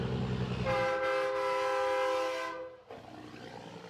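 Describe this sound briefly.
A deep engine rumble.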